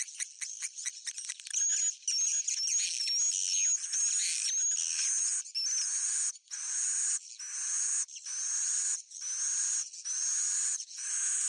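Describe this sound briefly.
Swiftlet 'suara inap' (roosting call) lure recording: edible-nest swiftlet twittering and chirring, played to make swiftlets settle and stay in a swiftlet house.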